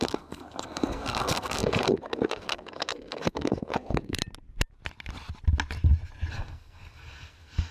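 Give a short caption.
Handling noise on a body- or helmet-worn action camera.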